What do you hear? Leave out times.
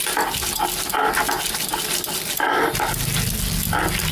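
Stone roller grinding roasted taro leaves, nigella seeds and green chillies on a flat grinding stone (sil-nora), dry with no water added.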